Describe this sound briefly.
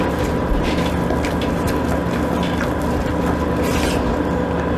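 Spatula stirring marshmallow creme into thick, hot fudge in a saucepan: faint, soft squishing and scraping against the pot.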